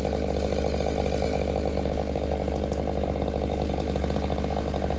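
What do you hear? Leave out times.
Chainsaw cutting into the base of a large standing cottonwood during tree felling.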